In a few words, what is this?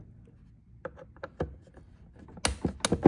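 screwdriver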